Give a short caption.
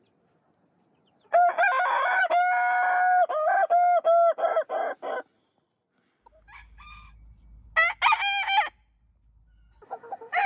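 Roosters of different heritage breeds crowing one after another.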